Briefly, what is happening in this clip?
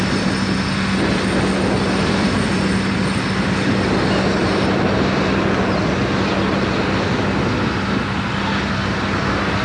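Liebherr LTM 1500 mobile crane's six-cylinder diesel crane engine running steadily under load while the crane works the hoist: a constant drone with a steady low hum.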